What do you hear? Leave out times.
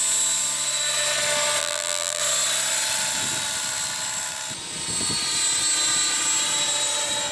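Radio-controlled scale MD 500 model helicopter flying past, with the high steady whine of its motor and rotors.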